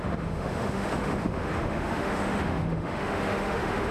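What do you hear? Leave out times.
DJI Phantom quadcopter's motors and propellers buzzing steadily in flight, heard through the onboard GoPro's microphone with wind noise.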